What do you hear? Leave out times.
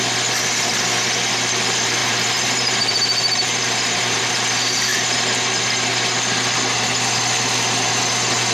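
Atlas lathe running, loud and rattly, as a hand-fed parting tool cuts off a 7/8-inch aluminum bar.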